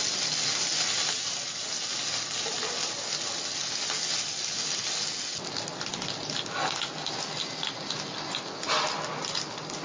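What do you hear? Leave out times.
Bacon sizzling steadily as it fries in a nonstick pan in its own rendered fat, with no oil added.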